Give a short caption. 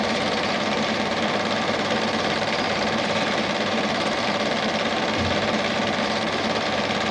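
Standard 8 cine projector running steadily during the film transfer: an even mechanical whirr with a constant hum.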